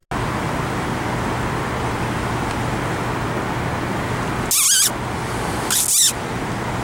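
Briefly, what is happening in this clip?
A vehicle engine idling steadily with a low hum, heard from inside the cab.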